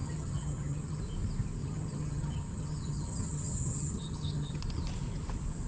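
Insects shrilling steadily at a high pitch, swelling louder for a moment about halfway through, with scattered short bird chirps and a low rumble underneath.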